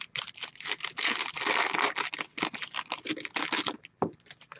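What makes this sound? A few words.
card packs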